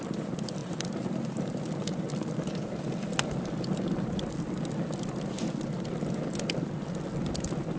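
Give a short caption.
Wood fire burning in a fireplace: a steady low rush of flames with irregular crackling and occasional sharp pops throughout.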